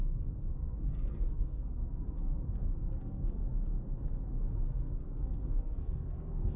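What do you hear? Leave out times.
Steady rumble of a road vehicle on the move, engine and road noise together.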